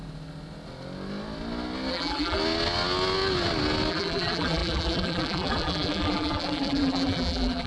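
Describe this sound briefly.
2018 Yamaha R3's 321 cc parallel-twin engine running at low revs.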